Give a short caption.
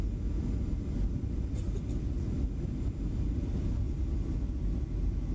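Boeing 737 cabin noise on final approach: a loud, steady rumble of engines and rushing air heard from inside the passenger cabin, with faint high whining tones over it.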